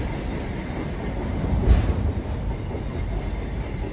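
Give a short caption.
Container freight wagons rolling past close by: a steady low rumble with scattered sharp clacks and knocks.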